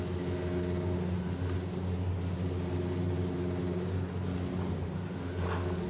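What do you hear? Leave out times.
A steady low mechanical hum.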